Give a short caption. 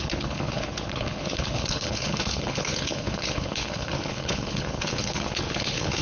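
Fire burning: a steady low rumble of flames with irregular crackles and a few sharper pops.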